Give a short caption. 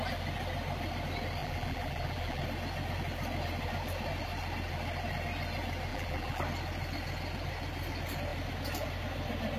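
Engine of a truck-mounted crane running steadily with a constant low drone while the crane works.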